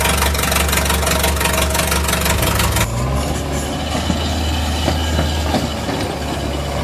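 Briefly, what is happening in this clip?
Engine-like running sound for a toy excavator.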